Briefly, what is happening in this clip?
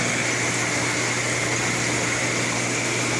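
Aquarium filtration running: a steady rush of moving water with the even hum of pumps.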